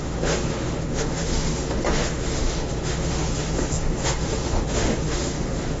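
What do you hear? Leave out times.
Hands rolling cinnamon-sugar-covered dough into a log on a wooden table: soft rubbing and light scuffs with a few faint taps, over a steady low hum.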